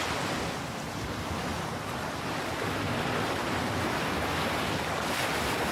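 Surf on a seashore: a steady hiss of waves that swells near the end and then cuts off suddenly.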